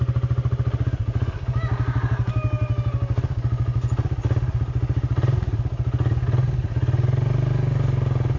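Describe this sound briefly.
A vehicle engine running steadily at an even speed, with a rapid, regular firing pulse.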